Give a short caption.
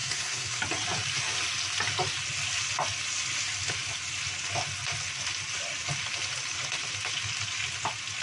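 Sliced shallots and garlic sizzling in hot oil in a wok, stirred with a wooden spatula that clicks and scrapes against the pan now and then. The shallots are being sautéed until they wilt.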